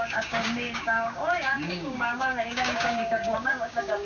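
Indistinct voices talking in the background, not close to the microphone, with a pitch that wavers and sometimes holds steady.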